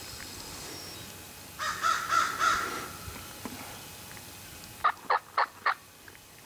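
Wild turkey gobbling, a rattling call about one and a half seconds in, then four sharp turkey yelps about a quarter second apart near the end, the loudest sounds here.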